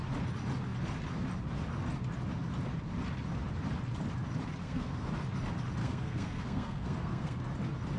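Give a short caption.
Heyn Berg- und Talbahn ride running at full speed, its cars rumbling and rattling steadily over the undulating circular track, heard from on board.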